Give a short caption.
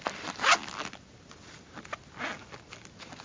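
Zipper on a fabric zippered pouch being pulled open in several short pulls.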